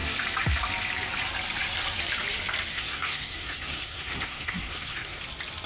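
Wet fish pieces frying in hot oil in a skillet: a steady sizzle full of small crackling pops of spitting oil.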